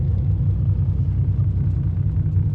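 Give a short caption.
Steady low rumble of a moving car heard from inside its cabin: engine and tyre noise on a wet, snowy highway.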